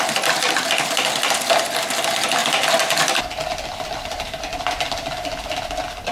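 Small wire whisk rattling rapidly against the sides of a plastic cup, mixing plaster of Paris into cold water. About three and a half seconds in the fast rattle cuts off abruptly and gives way to quieter, slower stirring.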